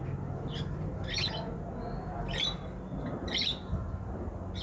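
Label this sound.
parrot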